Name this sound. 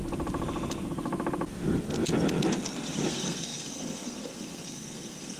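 fishing reel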